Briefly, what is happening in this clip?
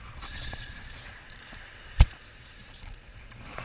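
Spinning reel being cranked under the load of a hooked smallmouth bass, its gears turning steadily.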